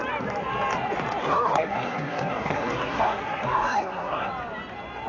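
Several men shouting and calling over one another during field hockey play, with occasional sharp clicks.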